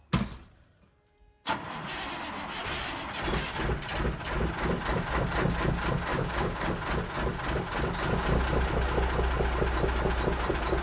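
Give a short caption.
Peterbilt 359 semi truck's diesel engine cold-started in freezing weather.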